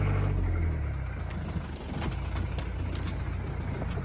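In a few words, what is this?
vehicle engine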